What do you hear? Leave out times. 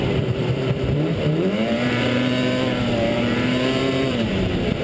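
Snowmobile engine heard from on board while riding, its pitch rising and falling again and again as the throttle is opened and eased off.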